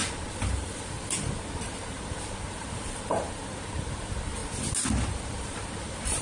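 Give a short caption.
About five short, scattered knocks and thumps in a small room.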